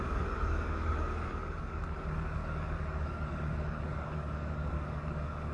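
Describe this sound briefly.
Robin DR400 light aircraft's piston engine and propeller droning steadily in cruise, heard inside the cockpit along with airflow noise.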